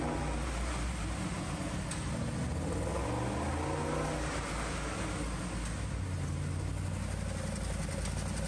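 Twin-turbo 4.0-litre V8 of a 2022 Audi RS Q8 running loud through its exhaust just after start-up, its pitch drifting up and down a little.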